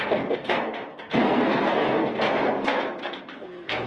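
Loud thumping and rattling of a workshop door being forced open, with men's voices over it.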